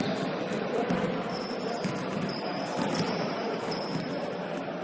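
Short, high-pitched squeaks of basketball shoes on a hardwood gym floor, the sharpest about a second in, over a low steady hum of the hall.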